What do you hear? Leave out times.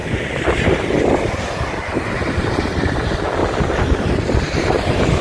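Wind buffeting the microphone in uneven gusts, with the steady rush of road traffic passing on the highway below.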